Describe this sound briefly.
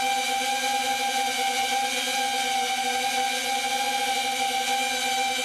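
FPV quadcopter's motors and propellers whining steadily, recorded on board, the pitch wavering slightly with throttle.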